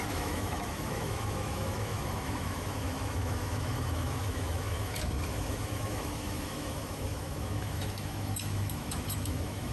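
Steady low hum of workshop machinery. Over it come one sharp metal click about halfway through and a quick run of light metal clicks near the end, from a lever-type valve spring compressor being worked on a cylinder head while the valve springs are fitted.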